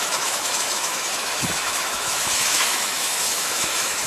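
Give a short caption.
Crepes sizzling in a frying pan of orange juice and sugar syrup.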